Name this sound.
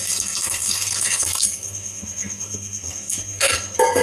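pouring water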